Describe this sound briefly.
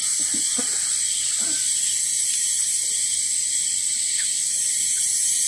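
Steady insect chorus: an even high hiss with a lower band of chirring underneath.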